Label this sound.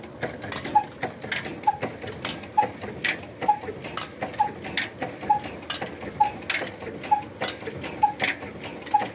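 diesel engine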